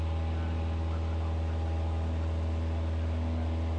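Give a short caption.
Cessna 172's piston engine and propeller running steadily in flight, heard from inside the cabin as a loud, even low hum with steady overtones.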